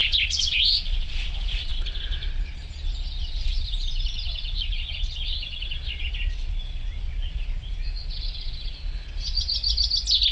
out of Chickerell and into countryside
spring, birds, Chickerell
Dorset, UK, 10 April